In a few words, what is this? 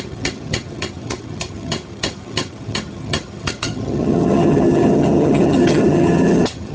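hammer on anvil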